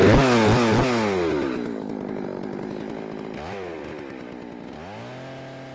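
Perla Barb 91.6cc two-stroke chainsaw revved, then dropping back down to a steady idle. There is a short blip of the throttle about three and a half seconds in.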